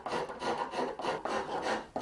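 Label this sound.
hand saw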